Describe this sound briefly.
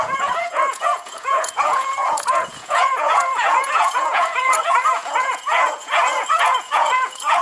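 A pack of beagles baying together, many voices overlapping without a break: the hounds are in full cry, running a rabbit's scent trail.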